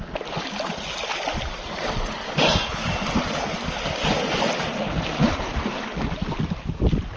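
Sea water rushing and splashing along the hull of a Contessa 26 sailing yacht under way, with wind buffeting the microphone, as dolphins break the surface close alongside. A short, sharp rush of sound about two and a half seconds in.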